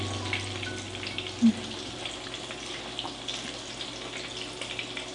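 Eggplant slices frying in oil in a skillet: a steady sizzle with scattered small crackles, and a brief low hum about one and a half seconds in.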